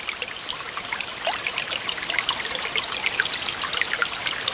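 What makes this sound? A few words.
creek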